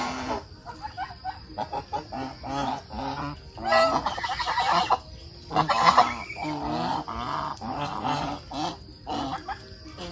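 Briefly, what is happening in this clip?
A flock of domestic geese honking: many short, overlapping calls one after another, with a few louder honks standing out.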